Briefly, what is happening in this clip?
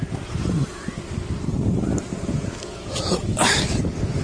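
Rumbling outdoor noise on a phone microphone, a car running close by and wind on the mic.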